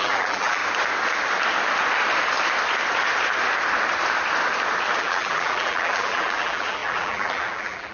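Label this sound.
applause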